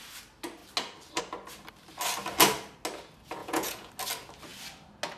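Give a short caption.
Hand socket ratchet clicking in short irregular runs as bolts on a car's front radiator support are backed out, with a few light metal clinks.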